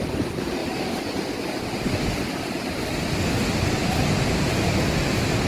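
Steady rushing noise with a low rumble, growing a little louder about three seconds in.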